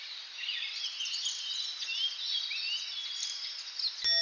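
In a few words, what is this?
bird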